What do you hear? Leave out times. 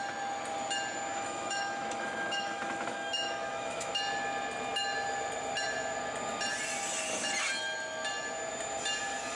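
EMD GP40PH-2 diesel locomotive moving past with its train, its engine running with a steady whine. A bell rings over and over throughout, and a few brief rushing noises come and go.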